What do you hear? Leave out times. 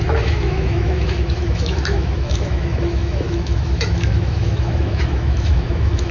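Eating by hand: fingers mashing and mixing rice with curry on steel plates, with wet chewing and scattered small clicks, over a steady low hum.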